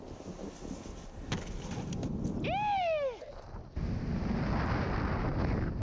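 Wind buffeting a helmet-mounted camera's microphone as a snowboarder rides down through fresh powder: a loud, low rumbling rush that gets louder about three and a half seconds in. A short whooping shout rises and falls about two and a half seconds in.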